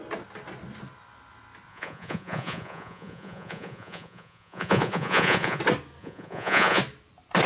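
Clicks from the VHS deck's buttons and tape mechanism as a cassette is ejected, then a plastic VHS cassette handled and set on top of the player, with a run of clattering from about five seconds in and sharp knocks near the end.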